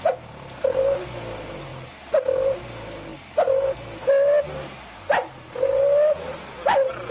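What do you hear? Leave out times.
Truck engine fitted with a 'knalpot srigala' whistle exhaust with an added canister.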